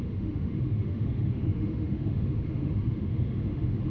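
Steady low rumble of an airliner cabin in flight: engine and airflow noise heard from inside the plane.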